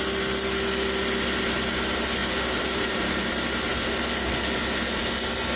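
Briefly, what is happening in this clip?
Electric pressure washer running steadily, its motor and pump noise mixed with the hiss of the high-pressure jet spraying across wooden deck boards.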